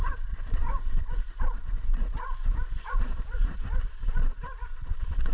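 Hunting dogs giving tongue on a wild boar: short, high yelps repeating two or three times a second, over a heavy low thumping and rumble.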